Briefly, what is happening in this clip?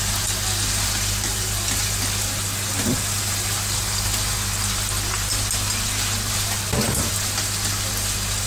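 Chicken skin sizzling as it is stir-fried in a non-stick frying pan, with light clicks of chopsticks stirring against the pan.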